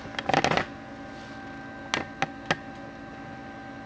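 Computer mouse clicking in the CNC router's control software: a quick clatter of clicks about half a second in, then three sharp single clicks about a third of a second apart, over a steady electrical hum.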